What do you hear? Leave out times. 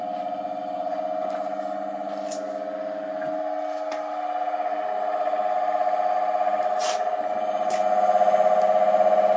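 Rebuilt ATB three-phase induction motor, fitted with new bearings and run on single phase through a 30 microfarad capacitor, running steadily with a hum and a strong steady whine. A few light clicks come and go over it.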